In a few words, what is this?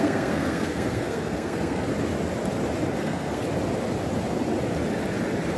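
stream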